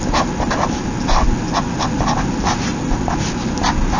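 Sharpie marker writing on paper: a string of short, irregular scratchy strokes, several a second, as letters and symbols are drawn.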